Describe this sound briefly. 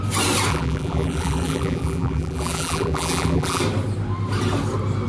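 Radio-controlled rock crawler with four-wheel steering working slowly over logs and rocks.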